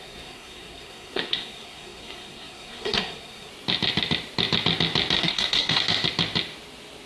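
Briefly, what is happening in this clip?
Handling of a handheld pH meter and a plastic measuring cup: a few scattered light clicks and taps.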